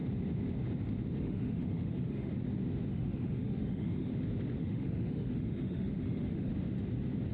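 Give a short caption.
Steady cabin noise of an Airbus A320-family airliner in flight: jet engines and rushing air, heard inside the cabin.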